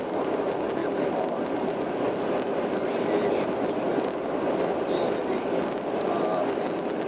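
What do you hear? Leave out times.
Road and tyre noise of a vehicle cruising at highway speed, heard from inside the cabin.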